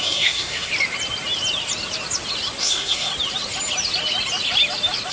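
Many small birds chirping and twittering together, quick short calls overlapping one another, with lower repeated calls underneath.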